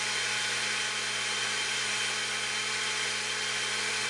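Countertop kitchen blender running steadily, its motor whirring as it blends kale, banana and strawberries into a smoothie in a glass jar.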